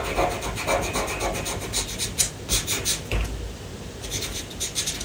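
Pastel pencil scratching faintly on Pastelmat paper in quick short strokes, coming in flurries around the middle and again near the end, as dark hair lines are drawn.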